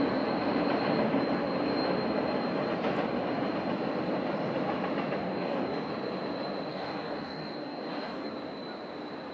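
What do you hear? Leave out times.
Intermodal freight cars rolling across a steel truss trestle, a steady rumble and clatter.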